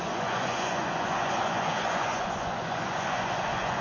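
Steady rushing noise at the launch site, even throughout, with a faint steady hum beneath it.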